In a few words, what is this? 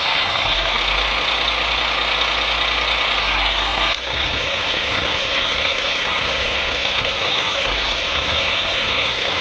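truck engine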